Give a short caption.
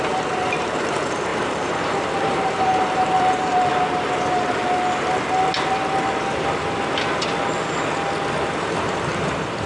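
SM-2 railway snow-removal train at work, a steady rushing mechanical noise.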